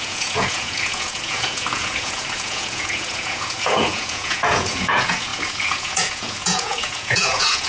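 Food sizzling in a hot pan while a utensil stirs it. From about three and a half seconds in, a run of sharp scrapes and knocks against the pan rises over the steady sizzle.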